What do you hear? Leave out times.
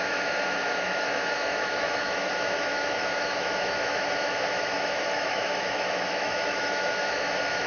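Handheld craft heat embossing tool running steadily, a fan blowing with a high motor whine, melting white embossing powder.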